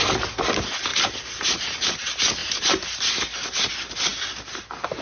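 Paper cards being flipped through and handled: a run of quick, irregular rustling and rubbing strokes.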